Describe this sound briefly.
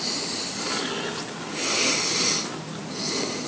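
Soft breathing close to the microphone.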